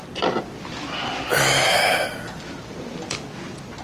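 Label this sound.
door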